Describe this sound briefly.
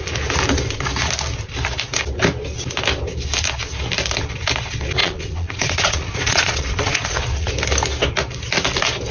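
Blocks of gym chalk being crushed and crumbled by hand: a continuous dense crunching, thick with sharp cracks and snaps as the blocks break apart into chunks and powder.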